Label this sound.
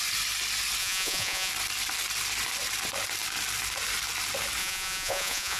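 frying rice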